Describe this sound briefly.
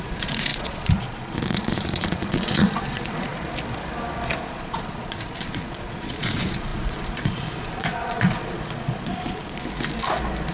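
Small hand tool clicking and scraping against the edge of a Samsung Galaxy J6 Plus smartphone's frame and display during a display replacement, with handling knocks. The sounds are short and irregular, a dozen or so scattered through.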